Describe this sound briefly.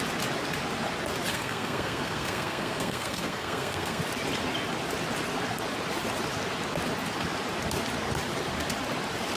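Steady rushing background noise, like running water, with scattered sharp cracks and snaps from sticks being broken and a burning wood fire.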